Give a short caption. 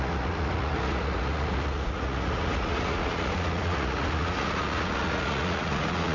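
Convoy of diesel farm tractors passing close one after another, engines running steadily.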